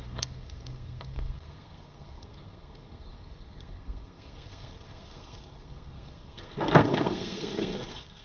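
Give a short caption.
Large aluminium basins being handled, with scattered knocks and clinks.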